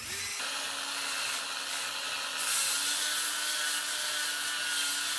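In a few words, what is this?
power drill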